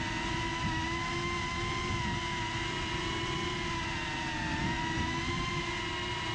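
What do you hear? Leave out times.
FPV drone's electric motors and propellers whining.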